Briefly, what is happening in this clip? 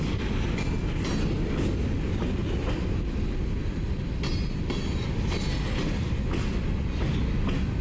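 Freight train of covered hopper cars rolling through a road crossing: a loud, steady rumble of wheels on rail with irregular clicks and clacks as the wheels pass over rail joints and the crossing.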